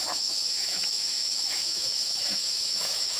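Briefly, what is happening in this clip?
Rural outdoor ambience led by insects chirring steadily in a high band.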